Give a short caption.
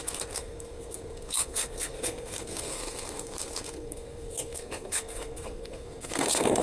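Foil snack bag being crinkled and torn open.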